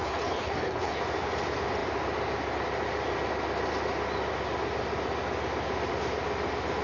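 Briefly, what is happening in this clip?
Passenger train pulling away along the track behind a diesel locomotive: a steady, even rumble.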